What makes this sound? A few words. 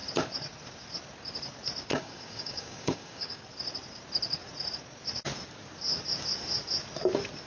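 chopping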